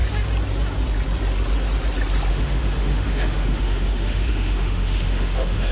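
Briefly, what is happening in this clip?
A vehicle engine running steadily with a low rumble under a constant wash of rushing water, as the vehicle moves through deep water.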